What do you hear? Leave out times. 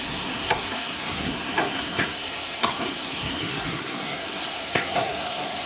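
BR Standard Class 8 Pacific No. 71000 Duke of Gloucester standing in steam, hissing steadily with a steady high note running through the hiss.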